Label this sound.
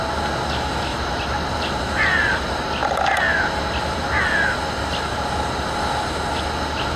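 bird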